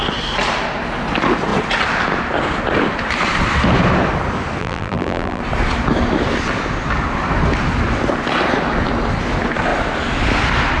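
Play in a team game: a run of sharp knocks, clacks and scrapes over a steady rumble.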